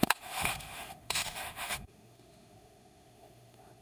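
Camera handling noise: the camera rubbing and scraping against clothing, with one sharp knock just after the start. It cuts off abruptly about halfway through, leaving a faint steady outdoor background.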